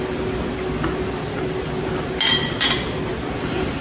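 A metal fork clinking twice against a ceramic plate, two short ringing clinks under half a second apart about two and a half seconds in.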